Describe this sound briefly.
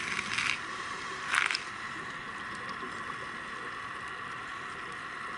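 Underwater sound heard through a camera housing: a scuba diver's regulator breathing.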